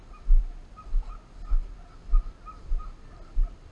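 Walking footsteps through tall grass, picked up as a low thump on each step, about one every 0.6 s. A faint high chirping note repeats in the background.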